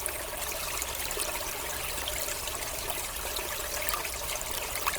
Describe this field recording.
The river "Malaise", in the woods called Bois des Rêves. Two doves talking, planes and a quiet river.